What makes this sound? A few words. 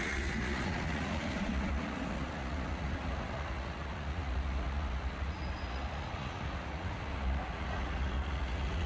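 traffic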